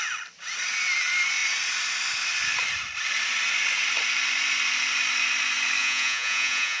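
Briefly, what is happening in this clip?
Huina remote-control excavator's small electric motors whining in short start-stop runs, each run rising and falling quickly in pitch, over a loud gear buzz.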